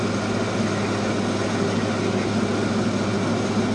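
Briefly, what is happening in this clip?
Cabin drone of a Cessna P210 Silver Eagle's turboprop engine and propeller in cruise, steady.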